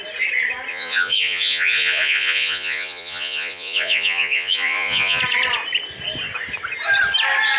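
Birds chirping in rapid, repeated trills. From about four and a half seconds in, and again near the end, a drawn-out call with several overtones comes in over them.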